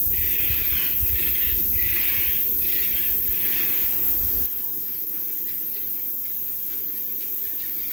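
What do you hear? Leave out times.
Birds calling in the bush: a run of repeated calls over wind rumbling on the microphone.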